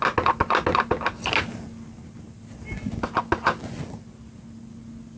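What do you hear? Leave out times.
Clear stamp on an acrylic block tapped again and again onto a plastic-cased ink pad to ink it.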